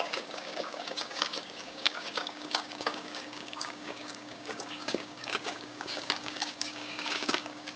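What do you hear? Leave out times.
Dogs crunching and chewing raw carrot pieces: irregular, closely spaced crunches and mouth clicks that keep on throughout.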